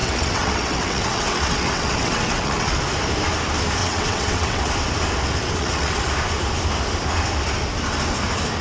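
Big Thunder Mountain Railroad mine-train roller coaster running on its track, a steady low rumble heard from on board the train.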